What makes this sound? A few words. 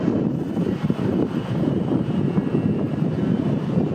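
locomotive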